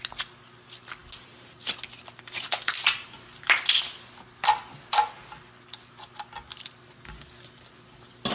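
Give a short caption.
Slime being poked, stretched and squeezed by hand, making sharp clicks and pops throughout.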